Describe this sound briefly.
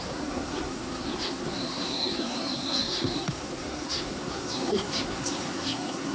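A flock of tree sparrows chirping: many short, high chirps and a few wavering calls over a faint background hiss.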